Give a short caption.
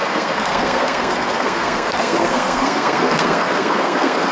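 Steady rush of a shallow river running over and between granite boulders in a small rapid, with a few faint ticks.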